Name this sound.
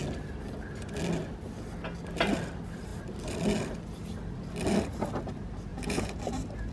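halyard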